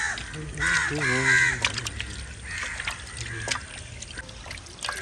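Water sloshing and splashing as raw chicken pieces are rubbed and rinsed by hand in a pot of water, with birds calling several times over it, the longest run of calls about a second in.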